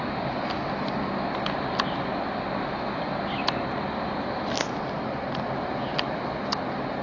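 Steady outdoor background rumble and hiss, with scattered sharp clicks at irregular intervals.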